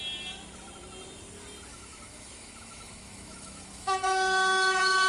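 Diesel locomotive air horn sounding one long multi-tone blast about four seconds in, as the train approaches the station.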